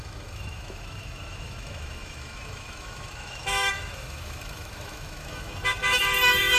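A car horn gives a short toot about three seconds in, then a longer blast of about a second near the end, over a steady low rumble of road traffic.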